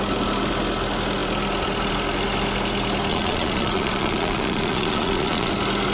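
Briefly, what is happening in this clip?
Lancia Delta's four-cylinder engine idling steadily, heard from over the open engine bay.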